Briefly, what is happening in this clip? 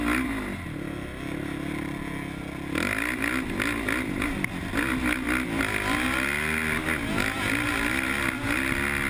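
Yamaha sport ATV engine heard from the rider's seat, revving up and falling back over and over as it is ridden hard along a dirt trail, with steady wind and trail noise over the mounted camera.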